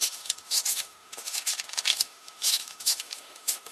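Printer paper being torn in half along a pre-creased fold and handled on a tabletop: a run of short, crisp rips and rustles, about two a second.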